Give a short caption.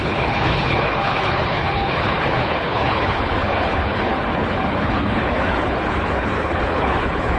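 Boeing 777-200's jet engines running at high power as the airliner rolls along a wet runway: a loud, steady rush.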